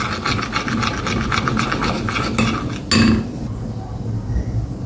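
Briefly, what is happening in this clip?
A plastic spoon stirring toothpaste and water in a glass bowl: a fast, steady run of small scrapes and clicks against the glass.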